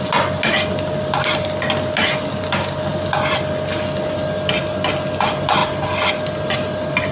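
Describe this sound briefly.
Butter sizzling in an aluminium frying pan while a metal spoon stirs and clicks against the pan.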